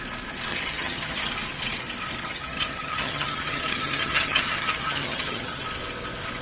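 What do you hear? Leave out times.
HO scale model train, a 51 class diesel shunter pulling container wagons, running slowly: a faint steady motor whine, with light clicking and rattling of wheels on the track.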